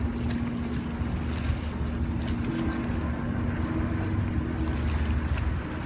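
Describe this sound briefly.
Steady drone of the engine of the boat the recording is made from: a constant hum over a low rumble, with water wash and wind on the microphone.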